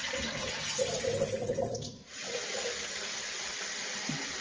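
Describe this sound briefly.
Kitchen tap running into a glass bowl of rice while the rice is rinsed and swished by hand, water splashing steadily.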